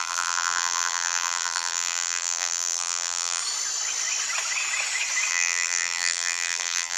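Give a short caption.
Birds singing and chirping over a steady high chirring of insects.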